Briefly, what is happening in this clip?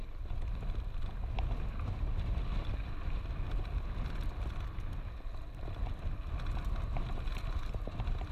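Mountain bike rolling fast downhill on a dirt and gravel road: steady tyre noise with scattered clicks and rattles from the bike over the rough surface, under a heavy low rumble of wind on the microphone.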